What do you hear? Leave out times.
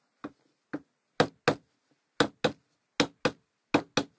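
Hammer blows on a tubular driver seating a new seal into a tractor transmission input shaft housing.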